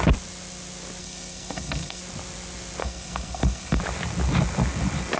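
Footsteps of someone walking on a woodland path, irregular soft thumps from about one and a half seconds in, over a steady low hum. A single sharp knock, the loudest sound, comes under half a second in.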